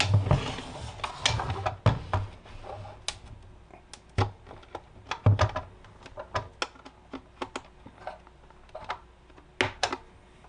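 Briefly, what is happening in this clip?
A super-glued plastic battery case being pried open with hand tools. For most of the stretch there are scattered clicks, taps and scrapes.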